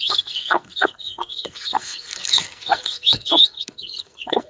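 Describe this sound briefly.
Domestic chicks peeping in runs of rapid, high, wavering cheeps, while a mother hen gives short, low clucks among them.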